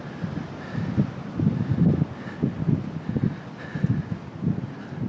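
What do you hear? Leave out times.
Wind buffeting the phone's microphone in irregular gusts, a low rumbling that comes and goes.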